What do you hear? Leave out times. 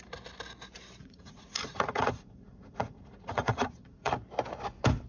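Hands handling a moulded plastic packaging tray in its box: scraping, light clicks and taps.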